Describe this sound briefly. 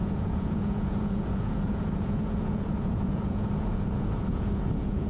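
Steady road noise of a moving vehicle: an even rumble and hiss with a constant low hum, holding one level with no sudden sounds or changes.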